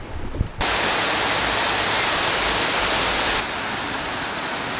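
Steady rushing of water that starts abruptly about a second in and drops slightly in level a little past halfway.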